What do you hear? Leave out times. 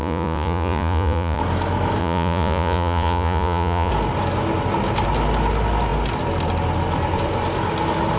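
Inside a moving city bus: steady engine and road rumble, the low drone swelling and easing as it drives.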